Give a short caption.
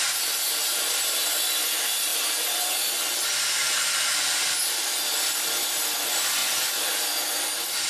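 Table saw running and ripping wooden boards, a loud steady cutting noise broken by a few brief dips between cuts.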